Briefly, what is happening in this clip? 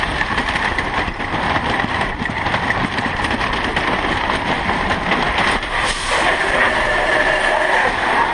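Roller coaster train running along a wooden-structured track, a steady loud rattle and rumble of wheels on rails mixed with wind on the microphone.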